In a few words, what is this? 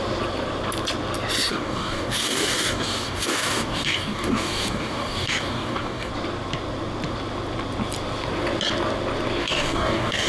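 eating pasta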